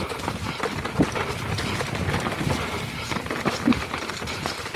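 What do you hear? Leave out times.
Mountain bike descending a rocky trail: tyres crunching over loose stones and dry leaves, the bike rattling, with frequent sharp knocks from rock hits.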